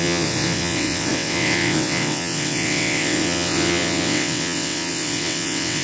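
Cordless drill running steadily at a constant pitch with its bit grinding into the edge of an MDF frame, used as a makeshift router.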